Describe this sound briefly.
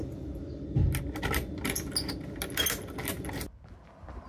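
Metal front door being opened, shut and locked with a key: a series of sharp latch clicks, knocks and key jangles.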